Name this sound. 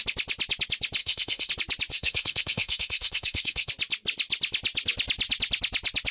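prinia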